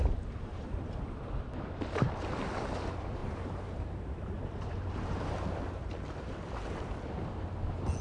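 Wind buffeting the microphone over waves washing against the shore, a steady low rumble. A short whoosh just after the start as the light rod is cast, and a single sharp click about two seconds in.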